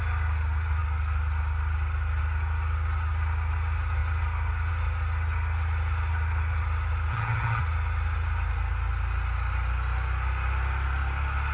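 Ducati 848's L-twin engine running at low, steady revs at riding speed, heard close up from on the bike, with a steady rush of wind. Near the end the revs start to rise as it accelerates.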